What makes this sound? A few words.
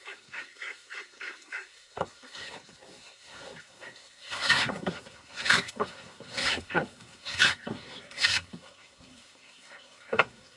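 hand plane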